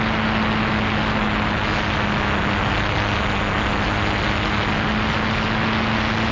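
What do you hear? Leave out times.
Propeller aircraft motor heard from on board, a steady drone over rushing wind noise.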